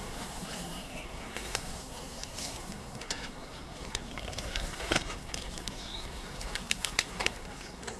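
Countryside outdoor ambience: a steady low rumble with scattered light clicks and a few short bird chirps, fading out just before the end.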